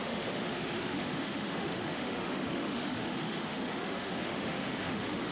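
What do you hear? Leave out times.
A freight train of empty stake flat wagons rolling past close by, the steel wheels running over the rail joints and points in a continuous rumbling clatter.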